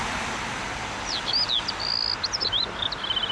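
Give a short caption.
Road vehicles passing, two of them swelling up and fading away, with a bird chirping a string of quick, varied notes in between.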